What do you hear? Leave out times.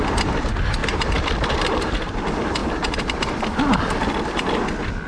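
Haibike AllMtn electric mountain bike riding fast down a dirt trail. A steady rushing rumble of tyres and air runs throughout, with many sharp clicks and rattles from the bike jolting over bumps.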